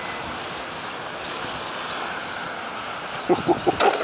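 Radio-controlled touring cars running on asphalt, their motors whining high and rising and falling in pitch as the cars speed up and slow down, over a steady hiss.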